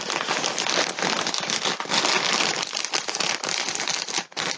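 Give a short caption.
Thin plastic packaging crinkling and rustling as a bagged pack of yarn skeins is handled. It goes on nearly continuously.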